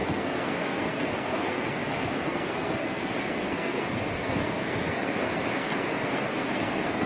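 Heavy rain pouring down and splashing onto flooded grass and paving, a steady dense hiss, with a brief louder burst at the very start.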